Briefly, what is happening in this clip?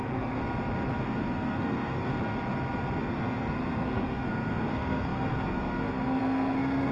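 Motorcycle engine heard from on board while riding, over steady wind and road noise.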